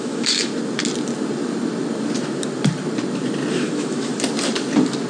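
A few light, scattered clicks and taps over a steady low room hum, the sharpest about two and a half seconds in.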